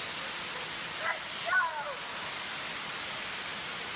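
Indoor fountain jets splashing in a steady rush of water. A young child makes a few short, high-pitched vocal sounds about one and a half seconds in.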